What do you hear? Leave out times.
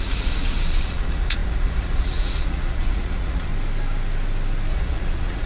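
Campervan engine idling steadily with a low drone, heard from inside the cab.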